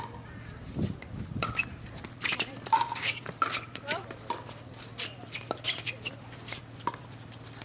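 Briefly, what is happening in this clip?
Pickleball rally.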